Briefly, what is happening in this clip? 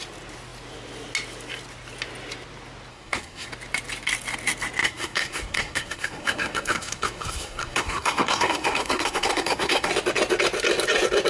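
P-38 can opener biting and working around the rim of an old, rusted tin can.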